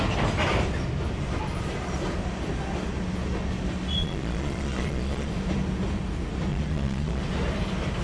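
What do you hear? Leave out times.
Freight train of open hopper cars rolling past, a steady rumble with the clickety-clack of steel wheels over rail joints.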